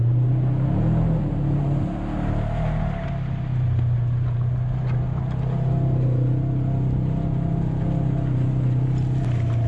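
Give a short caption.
Polaris RZR 900 side-by-side's engine running steadily under way.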